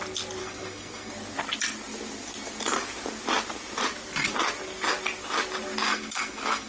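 Close, crisp chewing of dry stir-fried small shrimp, in short crunches about two to three a second that start about one and a half seconds in.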